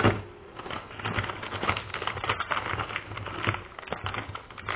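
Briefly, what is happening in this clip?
Irregular crackling, rustling and tapping of something being handled, with many short uneven clicks and no steady rhythm.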